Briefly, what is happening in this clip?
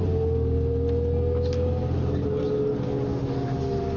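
2003 New Flyer D40LF diesel bus engine idling from inside the cabin.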